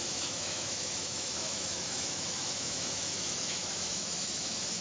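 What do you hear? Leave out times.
Steady loud roar of a busy commercial kitchen with a low hum underneath.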